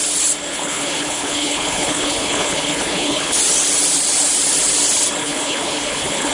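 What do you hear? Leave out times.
Iwata spray gun hissing with compressed air as clear coat is sprayed.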